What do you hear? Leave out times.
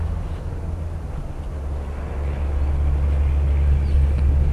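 Wind buffeting a body-worn camera's microphone as a steady low rumble.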